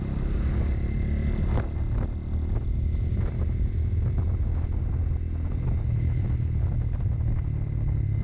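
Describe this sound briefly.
Motorcycle engine running steadily while under way.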